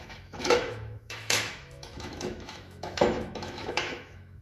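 Handling noise from a concealed urinal sensor box and its parts on a hard tabletop: about four sharp knocks and clatters as the plastic box and its cover plate are moved.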